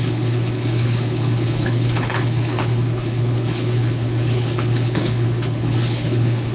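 Steady low hum throughout, with a few faint scratchy strokes of a craft knife drawn through thin foam along a steel ruler.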